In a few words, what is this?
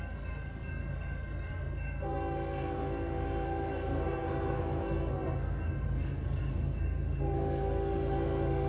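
train horn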